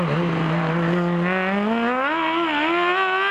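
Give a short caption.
A Formula SAE race car's engine revving up and down again and again as the car accelerates and slows through a cone course. Its pitch climbs and drops many times.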